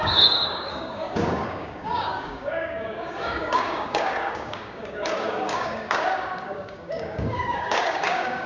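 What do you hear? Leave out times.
Live basketball game in a reverberant gymnasium: the ball bouncing on the hardwood court amid players' and spectators' voices.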